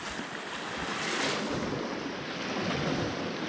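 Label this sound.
surf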